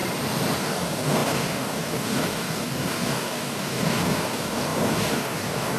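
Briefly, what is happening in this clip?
Grand Geyser, a fountain geyser, erupting: a steady rushing of water jets and falling spray.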